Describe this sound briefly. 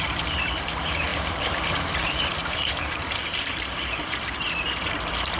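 Steady trickle and splash of water running into a koi pond, with faint high chirping at times in the background.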